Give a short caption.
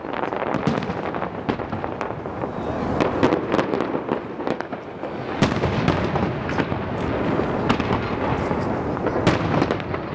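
Aerial firework shells bursting in a continuous barrage: many sharp bangs in quick succession, loud and unbroken.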